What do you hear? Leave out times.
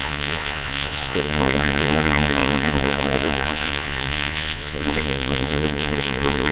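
Scuba diver breathing through a regulator underwater.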